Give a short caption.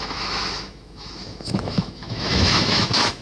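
Handling noises at a table: irregular rustling and scraping.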